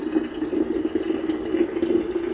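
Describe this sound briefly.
Hot water poured from an electric kettle into a stainless-steel flask.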